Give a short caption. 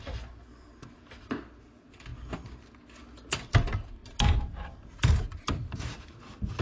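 Irregular knocks, clunks and scrapes of hand and tool work inside a sheet-metal air handler cabinet, around its ECM blower motor.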